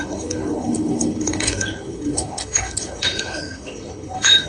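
Metal spoon stirring curd in a glass bowl: faint scraping with a few light clinks of the spoon against the glass, the loudest near the end.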